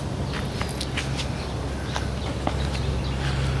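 A few light footsteps and scattered clicks over a low steady hum.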